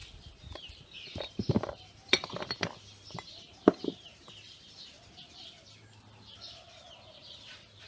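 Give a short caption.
Bone-in pieces of ram meat being worked with salt by hand in a plastic bowl, with scattered knocks and clinks as the bones and bowl are moved. Small birds chirp throughout, with a few lower farmyard animal calls.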